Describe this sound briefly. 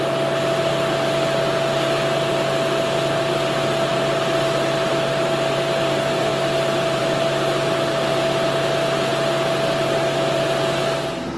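A steady machine-like drone.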